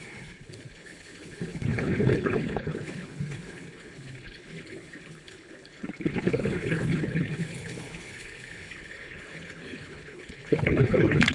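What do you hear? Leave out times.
Scuba diver breathing through a regulator underwater.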